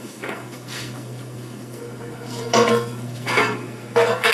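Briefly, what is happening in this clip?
Metal clanking and rattling as Shopsmith floating table parts and support bars are handled and fitted onto the machine.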